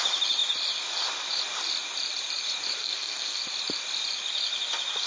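Night insects calling in a steady chorus: one chirps in even, regular pulses high in pitch, and a faster trill breaks in briefly near the start and again near the end.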